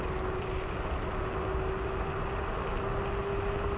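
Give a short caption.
Electric scooter's motor whining steadily while it picks up speed downhill, the whine rising slowly in pitch, over a constant rush of wind and road noise.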